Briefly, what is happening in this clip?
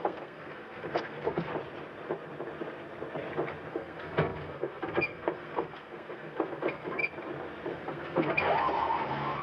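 A car being driven, with engine and road noise and many knocks and rattles throughout.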